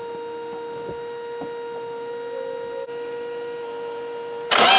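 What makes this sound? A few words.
starter motor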